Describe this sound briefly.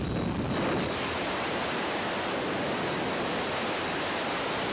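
Skydiving freefall.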